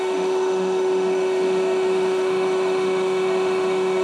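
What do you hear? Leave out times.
A workshop machine's electric motor runs steadily with a constant hum.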